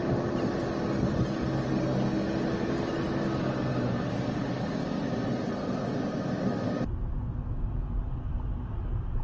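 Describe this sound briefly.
Car road and engine noise heard inside the cabin while driving on a highway.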